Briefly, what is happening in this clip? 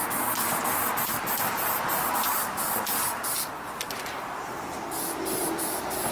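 Aerosol spray-paint can hissing in repeated short bursts as paint is sprayed onto lawn mower handlebars.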